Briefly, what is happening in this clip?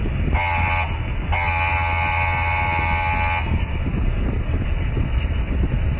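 Motorcycle riding at speed with wind on the microphone.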